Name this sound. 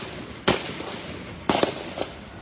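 gunshot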